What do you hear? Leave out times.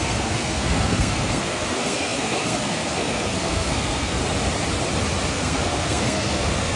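Steady rush of a mountain stream tumbling over boulders in rapids.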